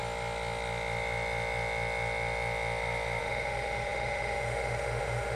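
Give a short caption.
Senco 1-gallon oil-free quiet air compressor switching on with a click and running steadily: an even motor hum with a fast, regular pulse.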